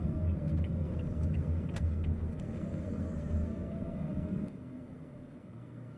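Toyota Voxy minivan moving slowly, heard inside the cabin: a steady low engine and road rumble that drops and becomes quieter a little under five seconds in.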